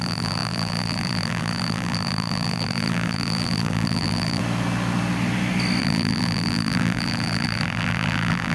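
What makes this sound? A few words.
airplane engine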